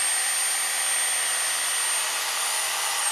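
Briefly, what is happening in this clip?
Corded reciprocating saw running with its blade plunged into the soil, cutting the roots around a bush stump.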